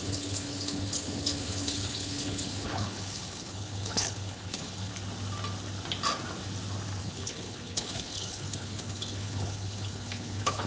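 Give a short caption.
Buckwheat-flour and spinach pakora batter deep-frying in hot ghee in an aluminium kadhai.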